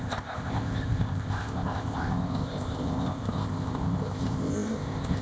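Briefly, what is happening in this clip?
Four-wheel-drive engines revving under heavy load while a mud-stuck Jeep is pulled out on a tow strap. The revs rise and fall in surges.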